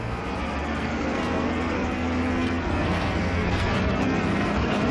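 Dennis Dart single-deck bus heard from inside the saloon: the engine drones and grows steadily louder as the bus gets under way, with the note shifting partway through. Light clicks and rattles from the body ride on top.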